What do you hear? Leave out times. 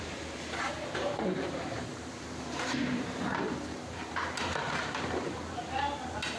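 Long metal stirring paddle scraping and clanking against the sides and bottom of a large aluminium cooking pot as a big batch of diced potatoes and radish pods is stirred, over a steady low hum.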